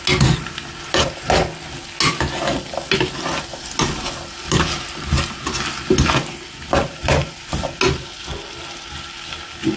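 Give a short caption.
A spoon stirring broad beans through fried tomato and pepper paste in a pot, knocking and scraping against the pot in irregular clicks.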